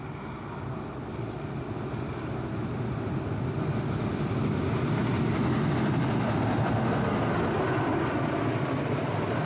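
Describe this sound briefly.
A train running past, its wheels and running gear making a loud rumble.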